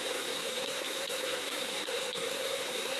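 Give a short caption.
Underwater sound picked up by a submerged fishing camera: a steady hiss and a constant low hum.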